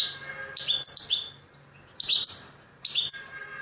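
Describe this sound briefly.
A caged songbird sings a brief loud trill.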